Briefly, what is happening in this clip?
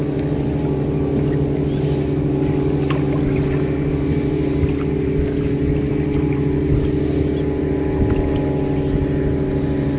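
Boat's outboard motor idling steadily, an even low hum.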